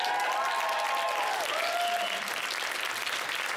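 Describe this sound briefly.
Audience applause breaking out suddenly right after an award is announced.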